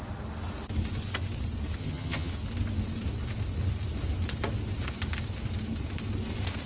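Ribs and wings grilling over the open fire of a Santa Maria grill: a steady sizzle and fire noise over a low rumble, with scattered sharp crackles and pops from the fire.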